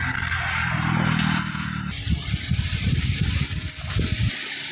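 Coconut water being gulped straight from a husked tender coconut, a run of swallowing and slurping sounds that stops abruptly near the end. Over it, a short rising chirp repeats about every second and a half.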